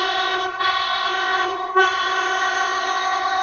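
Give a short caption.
WAP-7 electric locomotive's air horn sounding one long blast with a few brief breaks.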